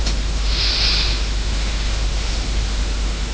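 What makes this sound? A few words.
breathing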